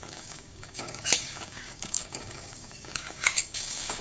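A slotted metal spoon stirring and pressing a lump of mawa (khoya) into gram flour roasting in ghee in a kadhai: soft scraping and squishing, with a few light clicks of the spoon against the pan.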